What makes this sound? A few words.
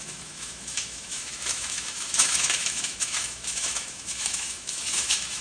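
deer hooves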